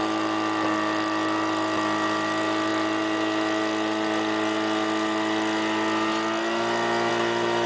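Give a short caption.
Portable fire pump's engine running hard.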